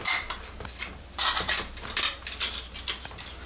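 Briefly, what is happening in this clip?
Metal painter's tool scraping old wax off a toilet flange in a series of short, irregular strokes.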